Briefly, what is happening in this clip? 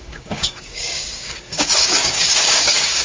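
Drink bottles clinking and knocking against each other and the shelf as they are set down in a cabinet, in scattered short clinks.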